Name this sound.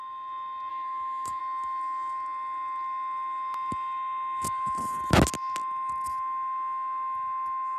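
weather radio alarm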